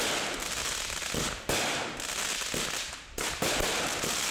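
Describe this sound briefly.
Fireworks going off in a dense barrage, a rapid run of pops and bangs from shells bursting overhead.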